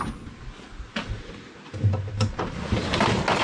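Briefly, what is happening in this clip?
Metal drawers of a Craftsman tool chest being slid open and pushed shut one after another, a series of sharp clunks and clicks with rustling between.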